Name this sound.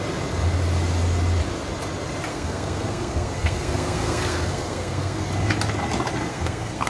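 van engine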